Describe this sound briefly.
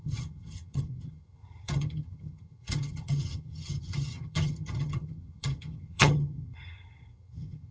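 Metal clanks and scrapes at a sheet-metal wood-burning stove as ashes are raked out of it into a dustpan.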